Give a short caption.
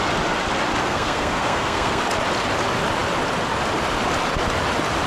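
Steady rush of flowing river water.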